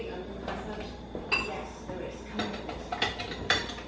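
Several light clinks of kitchenware in the kitchen, each short and ringing briefly, coming in the second half over a low steady hum.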